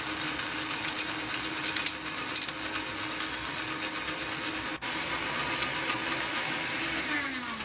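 Single-serve blender's motor running steadily, grinding paan leaves, betel-nut masala, sugar and a splash of milk into a paste. Near the end it is switched off and winds down, its pitch falling as it slows.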